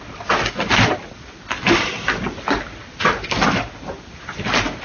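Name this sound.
exercise band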